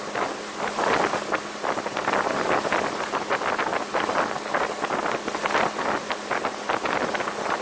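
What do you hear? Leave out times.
A 1985 Sea Sprite motorboat running at speed: wind buffets the microphone and the wake churns, over a steady low engine hum.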